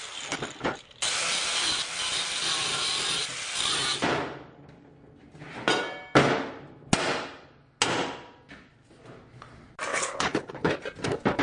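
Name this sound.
angle grinder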